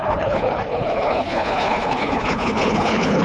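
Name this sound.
fighter jet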